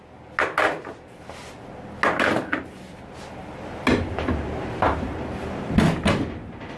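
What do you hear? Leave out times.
Metal clanks and knocks from a stainless steel commercial oven and the aluminium tube pans of chiffon cakes being handled and pulled out of it.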